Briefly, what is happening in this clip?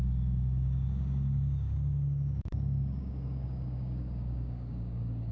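Caterpillar C15 ACERT diesel of a Peterbilt 379 truck with loud pipes, running under way.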